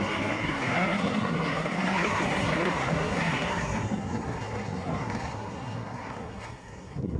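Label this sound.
drone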